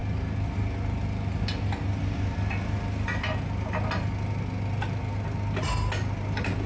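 Steady low hum of workshop machinery, with scattered metal clinks and knocks as a steel wheel rim is handled in a lathe chuck, a small cluster of them near the end.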